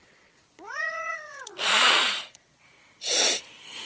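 A cat meows once about a second in, a call of about a second that rises and then falls in pitch. It is followed by two louder, short hisses and a fainter one near the end.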